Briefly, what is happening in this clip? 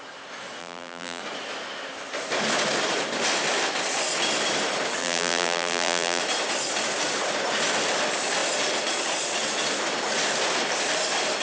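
TTC T1 subway train passing close on surface track, its wheels clicking and clattering over the rail joints.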